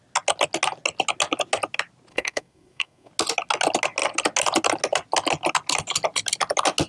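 Typing on a computer keyboard: a quick run of key clicks that stops briefly about two and a half seconds in, then picks up faster.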